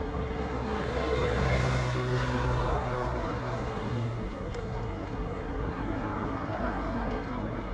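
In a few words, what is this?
traffic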